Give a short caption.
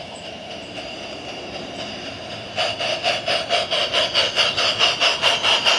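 Simulated steam-locomotive exhaust chuffs from a MyLocoSound Universal steam soundcard in a battery-powered 16mm-scale model saddle tank loco.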